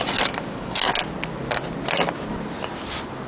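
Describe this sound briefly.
Irregular clicks, taps and knocks of metal and wood as an antique Bradbury hand-crank sewing machine and its wooden case are handled, with no steady cranking rhythm.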